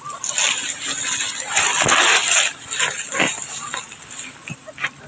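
A baby macaque moving through dense grass and weeds, the stems and leaves rustling and crackling around it, with one sharp snap about two seconds in. A few faint short squeaks come near the end.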